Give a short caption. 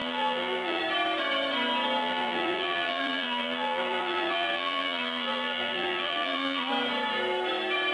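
Church tower bells rung full-circle in English change ringing, heard from inside the tower below the bells: a steady, unbroken stream of strikes falling in repeated rows that step down the scale.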